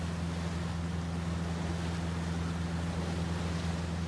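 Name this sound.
motorboat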